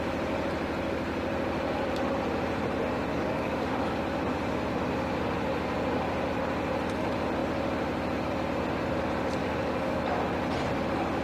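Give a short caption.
Steady mechanical hum of a running motor or engine.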